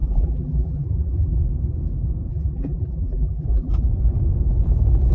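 Steady low road and engine rumble heard from inside a car's cabin while driving at motorway speed, with a few faint clicks.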